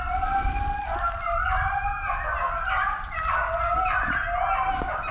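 A pack of beagles baying together, several dogs giving long, drawn-out overlapping calls: the hounds are on a rabbit's scent trail.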